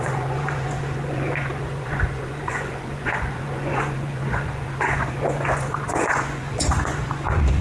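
Footsteps on a gravelly concrete pad and then a dirt trail: light, irregular crunches and scuffs that come more often in the second half. Under them runs a steady low hum that stops near the end.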